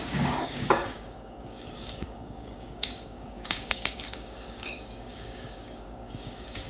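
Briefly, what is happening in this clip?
Shell of a roasted chestnut cracking and crackling as it is peeled by hand: irregular sharp snaps and crunches, with bits of shell clicking onto a plate.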